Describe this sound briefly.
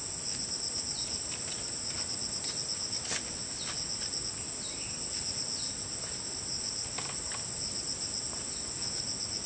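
Insects trilling.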